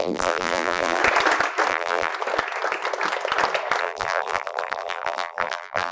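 Audience applauding: many hands clapping together, starting abruptly and thinning out near the end.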